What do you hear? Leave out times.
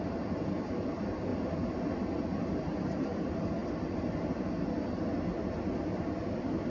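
Steady rush of cabin noise inside an Airbus A330 airliner on its final descent: engine and airflow noise that holds even throughout, with a faint high whine above it.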